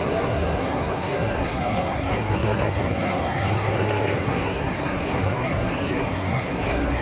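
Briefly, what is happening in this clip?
Many forest birds chirping and singing at once, with quick high calls coming thick and fast throughout, over a steady rushing background noise with a low rumble that swells and fades.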